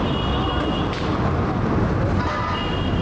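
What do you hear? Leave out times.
Steady road traffic noise, with a few short vehicle horn toots.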